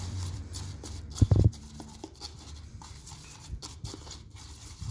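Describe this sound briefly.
Tint brush stirring in a plastic hair-dye mixing bowl, mixing blue colour corrector with developer: irregular clicks and scrapes of the brush against the bowl.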